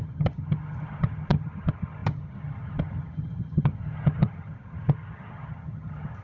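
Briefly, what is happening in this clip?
Aerial fireworks.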